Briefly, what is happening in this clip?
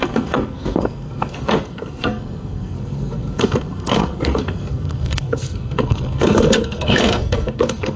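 Clicks, taps and rattles of hand tools and parts being handled while working on a motorcycle's plastic fairing and handlebar controls. The sound comes in several short stretches broken by brief silences, with a faint steady hum in some of them.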